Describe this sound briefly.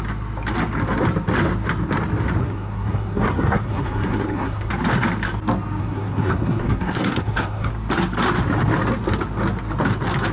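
JCB 3DX backhoe loader's diesel engine running steadily while its bucket digs and scrapes through broken rock, with irregular clattering and grinding of stone against the steel bucket.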